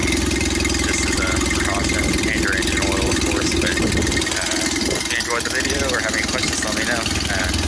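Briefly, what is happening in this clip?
Mercury 8 hp four-stroke outboard idling steadily, running on a hose water supply with its water pump now moving cooling water.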